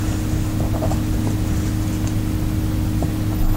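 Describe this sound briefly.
Pencil scratching on paper in quick, short strokes.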